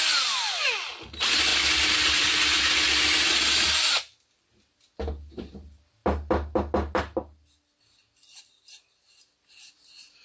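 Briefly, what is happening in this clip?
Cordless drill with a 5/32-inch twist bit boring a hole into a wooden board.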